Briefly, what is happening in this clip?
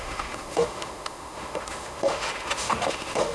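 Soft tennis serve and rally.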